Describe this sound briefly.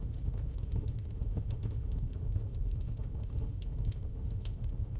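Recorded fireplace ambience: a wood fire crackling, with scattered sharp pops over a low rumble and no harp playing.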